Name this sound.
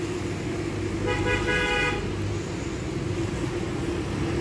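street traffic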